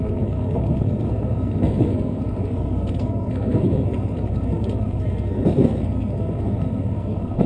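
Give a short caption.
Onboard sound of a limited express train running along the track: a steady low rumble of wheels and running gear, with an occasional clack as the wheels cross rail joints.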